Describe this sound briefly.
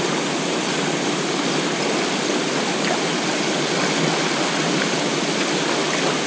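A steady rushing noise with no distinct events or changes.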